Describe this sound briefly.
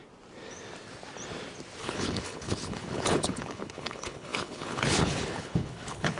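Rooftop tent fabric rustling and cords being handled as the tent is opened out, with irregular scrapes and a few sharp knocks.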